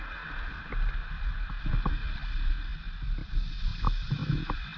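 Seawater sloshing and lapping against a camera held half-submerged at the surface, with a low rumble and scattered small splashes and clicks.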